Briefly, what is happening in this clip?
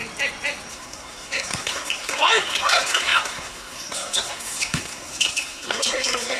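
Players calling out to one another across a football pitch, with a few sharp thuds of the ball being kicked.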